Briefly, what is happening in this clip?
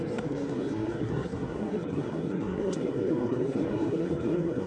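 Gas forge burner running with a steady rushing noise while a steel blade blank heats inside.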